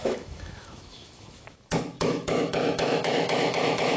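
A hammer tapping on a piano tuning pin in a grand piano being restrung. There are about ten quick strikes, about five a second, starting about halfway through. Each strike sets the piano's frame and strings ringing.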